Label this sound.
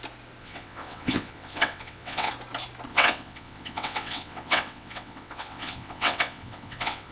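baby swing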